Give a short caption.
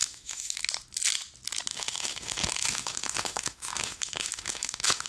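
Pokémon trading cards being shuffled and flicked through by hand: a dense run of quick papery clicks and rustling.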